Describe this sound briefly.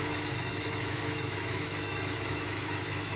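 Indesit slim front-loading washing machine on its spin cycle.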